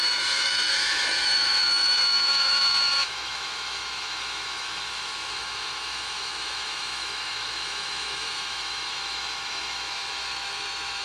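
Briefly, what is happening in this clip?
US Army 2-8-0 steam locomotive No. 610 running as it rolls slowly by: a steady mechanical sound with several high whining tones.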